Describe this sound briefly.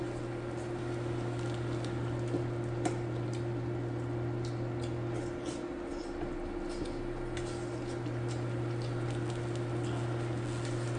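Close-up eating sounds: wet chewing and lip smacks with scattered short mouth clicks as a person eats fish soup and rice by hand.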